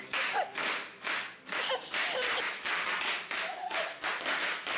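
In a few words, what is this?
bubble wrap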